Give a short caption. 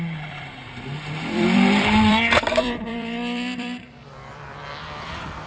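Cars driven hard through a tight tarmac course, engines revving up and dropping back again and again between bends, with tyres squealing. The sound switches abruptly between different cars a few times.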